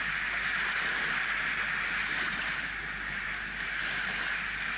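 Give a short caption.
Small sea waves breaking and washing up a sandy shore.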